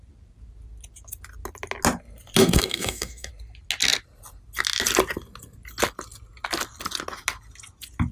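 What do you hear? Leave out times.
Small plastic cases clicking and snapping as they are handled and opened over a tray of slime, with short crackling, rustling bursts from the slime and foam beads. The sounds come in scattered groups with silences between.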